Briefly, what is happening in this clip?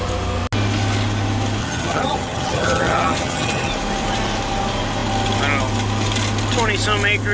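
Diesel tractor engine running at a steady working speed, heard from inside the cab as a low drone.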